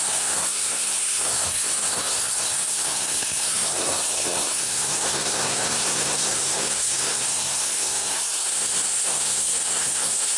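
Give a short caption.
Handheld 300 W pulsed laser cleaner ablating rust from metal: a steady, rapid crackling hiss.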